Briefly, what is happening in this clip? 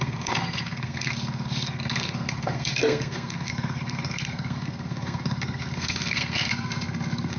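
Steel bicycle chain handled with occasional single clinks of its links.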